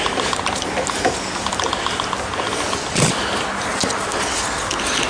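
Homemade wood-screw tap turned by a hand bit driver in a pilot hole in hardwood, making faint creaks and runs of rapid light clicks. One sharp knock comes a little over three seconds in.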